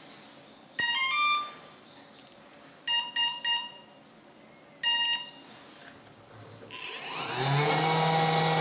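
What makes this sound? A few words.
vacuum cleaner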